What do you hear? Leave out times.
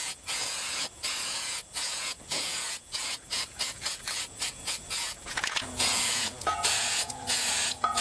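Aerosol spray paint can hissing in many short, rapid on-off bursts as gloss red paint is sprayed onto the spokes of a wire wheel.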